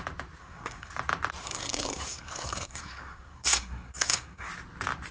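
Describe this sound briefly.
Scissors cutting paper: a long run of sharp, crisp snips with quieter paper rustling between them.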